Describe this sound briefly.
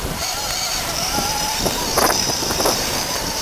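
Electric motor and gear drive of a scale RC rock crawler whining as it crawls over sand, the pitch wandering with the throttle, with wind rumbling on the microphone.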